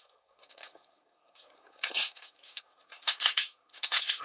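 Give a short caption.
Woodworking shop sounds from handling lumber and tools.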